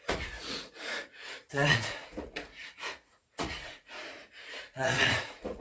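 A man's hard, voiced exhales of effort, each with a thud, coming about every second and a half. These are the sounds of reps in a set of burpees and thrusters with two 16 kg kettlebells.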